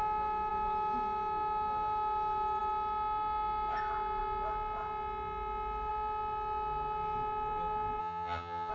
Na Nivách, Česká Lípa - Siren test
Regular testing of urban sirens with reporting
Severovýchod, Česká republika, August 2020